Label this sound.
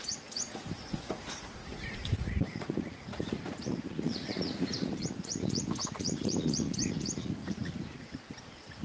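bird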